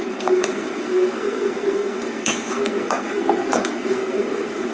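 A metal spoon clinking a few times against a stainless-steel mixer-grinder jar while stirring and scooping thick coconut chutney, over a steady low hum.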